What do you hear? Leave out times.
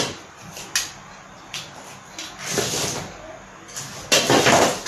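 Cardboard strips and hand tools being handled and put down on a work table: irregular rustling, scraping and knocks.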